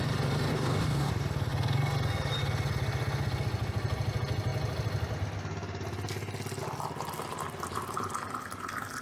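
A motor scooter's engine running and idling, loudest about two seconds in, then slowly growing quieter.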